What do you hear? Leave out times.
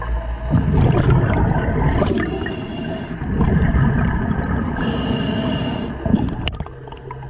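Scuba diver breathing underwater through an Atomic regulator.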